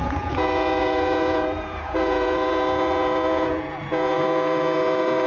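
Stadium horn sounding three long blasts, each a chord of several steady tones like a train horn, the third held longest.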